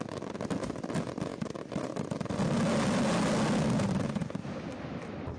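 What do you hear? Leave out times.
Aerial firework shells bursting in a rapid, dense barrage in a display's finale.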